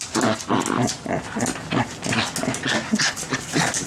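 Small Chihuahua-Dachshund mix dog playing rough with a plush sheepdog hand puppet: quick, irregular panting breaths and short noises as she bites and tugs at it.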